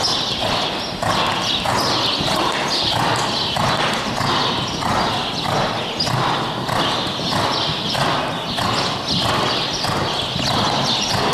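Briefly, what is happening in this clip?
Hoofbeats of a three-year-old mare trotting and cantering on the sand footing of an indoor riding arena, falling in a steady, even rhythm.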